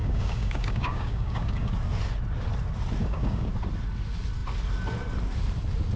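Wind buffeting a handlebar-mounted GoPro on a cyclo-cross bike being raced, a loud steady rumble, with scattered knocks and rattles from the bike.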